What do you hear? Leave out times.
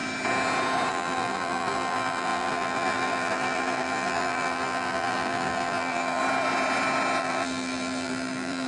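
Craft heat gun blowing hot air to dry wet paint stain on a card, switched on and off in bursts.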